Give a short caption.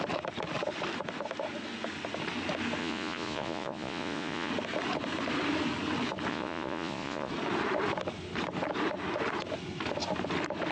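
Fezzari La Sal Peak mountain bike being ridden along a dirt trail and through berms.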